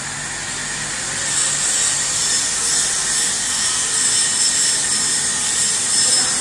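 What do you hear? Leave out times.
Stainless steel keg washer-filler machine running: a steady hiss over a low hum.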